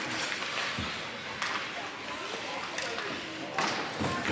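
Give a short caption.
Youth ice hockey play: sticks and puck clacking and knocking, with sudden sharp impacts scattered through, over indistinct spectator voices.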